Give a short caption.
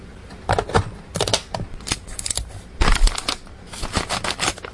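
Hands handling plastic food-storage containers: many sharp clicks and taps of lids being pressed, snapped and set down, with scraping of plastic and stretches of crinkling from a foil treat bag.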